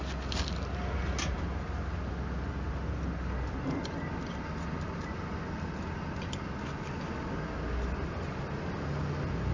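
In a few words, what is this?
pebbles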